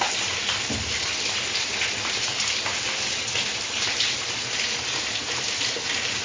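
Steady rain falling on leaves, palm fronds and a brick wall: an even hiss with many single drops ticking through it.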